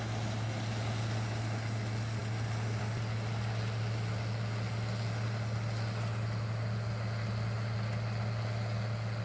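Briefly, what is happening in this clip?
Case IH 2188 combine harvesting corn: its diesel engine and threshing machinery running steadily with a strong low hum.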